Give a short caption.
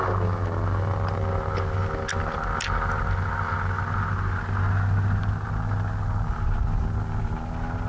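Radio-controlled Piper J-3 Cub model aeroplane in flight, its engine droning steadily.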